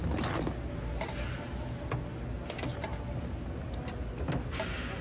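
Wooden spatulas and then metal tongs scraping and knocking against a large stainless steel bowl as sauce-coated fried chicken (dakgangjeong) is tossed: scattered scrapes and clicks over a steady low hum.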